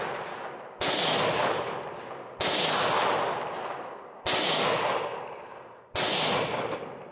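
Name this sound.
rifle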